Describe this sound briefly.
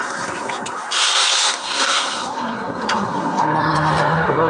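Automatic transmission fluid dribbling from the spin-on filter mount into a metal drain pan.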